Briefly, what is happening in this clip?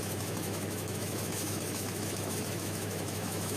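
Pigeons' wings flapping and feathers rustling as one pigeon mounts and treads another during mating.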